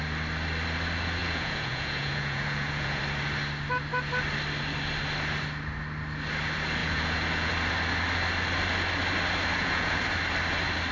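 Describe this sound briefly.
2018 Can-Am Spyder F3S's Rotax 1330 three-cylinder engine running at cruising speed, heard from the rider's seat under wind and road rush on the microphone.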